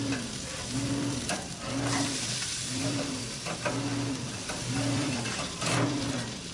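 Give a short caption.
Metal spatula scraping and clicking on the grill grate as burgers are lifted off, over a steady hiss.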